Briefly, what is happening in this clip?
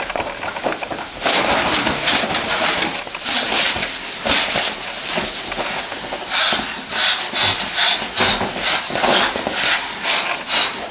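Moluccan (salmon-crested) cockatoo hissing in short, breathy huffs.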